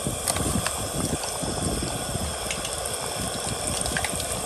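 Breaded catfish nuggets deep-frying in a small pan of hot vegetable oil: steady sizzling and bubbling with many small crackling pops.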